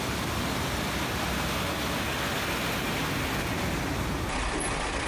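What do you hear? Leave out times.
Off-road van driving on a wet dirt road, a steady mix of engine and tyre noise over rushing water.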